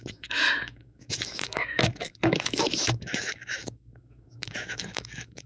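Handling noise as the camera is moved and reframed: short irregular bursts of rustling and scraping with sharp clicks and taps.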